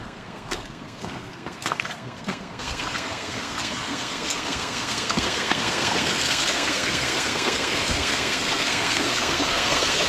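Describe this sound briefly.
Creek water running and splashing through a narrow sandstone slot.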